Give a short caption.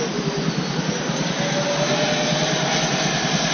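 Electric ducted fans of a Freewing F-14 Tomcat RC jet (twin 64 mm) whining in flight.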